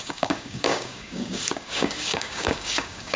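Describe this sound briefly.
Canvas sneakers stepping and shuffling on a tiled floor: a quick, irregular string of taps and scuffs.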